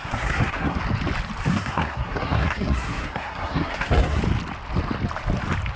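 Water rushing and splashing past a kayak's hull as it is paddled fast, with uneven wind buffeting on the deck-mounted microphone.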